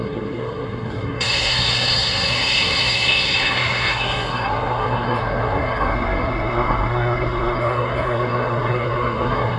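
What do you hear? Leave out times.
Metal lathe taking a 50-thou-deep cut on a large metal faceplate blank. The cut gives a high ringing screech over the hum of the running lathe.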